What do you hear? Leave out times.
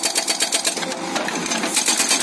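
Soosan SB43 hydraulic breaker on a backhoe arm hammering its chisel into the ground in rapid, even blows.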